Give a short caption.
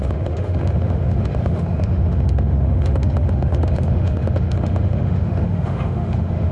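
Detroit Diesel Series 60 inline-six diesel of a 2002 MCI D4000 coach running under way, heard from the rear seats.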